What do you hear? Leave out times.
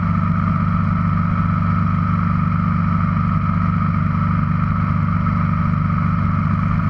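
Motorcycle engine running at a steady cruising speed with wind and road noise, heard from on the bike, its pitch holding level throughout.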